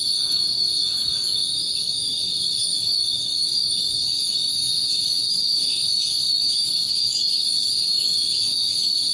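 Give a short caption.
Many Japanese furin wind chimes tinkling together without a break in the breeze, over a steady high insect drone.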